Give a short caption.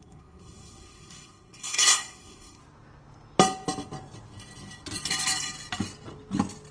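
Stainless steel inner pot of an Instant Pot Duo60 and its wire trivet rack clanking and ringing as the pot is handled and set back into the cooker base.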